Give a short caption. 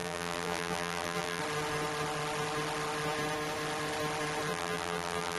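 Motors and propellers of a radio-controlled model Heinkel He 219 in flight, heard from a camera mounted on its fuselage: a steady whine whose pitch drifts slightly up and down.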